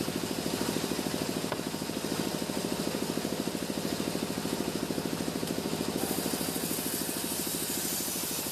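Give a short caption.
Sawmill log bandsaw running steadily under its drive.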